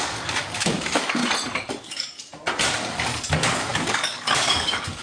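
Repeated crashes of a desk being smashed up: glass bottles clinking and breaking among hard knocks of things being struck and knocked over, many sudden hits in quick succession.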